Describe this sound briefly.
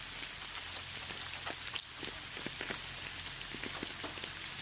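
Steady rain falling, a constant hiss with many scattered close drops heard as sharp ticks.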